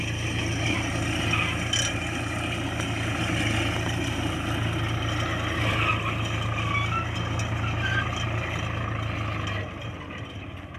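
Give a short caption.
Swaraj 744 XM tractor's three-cylinder diesel engine running steadily while pulling a ratoon manager cutter through sugarcane stubble rows.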